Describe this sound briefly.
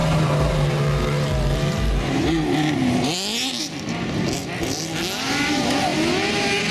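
Road-racing motorcycles running on a dirt track.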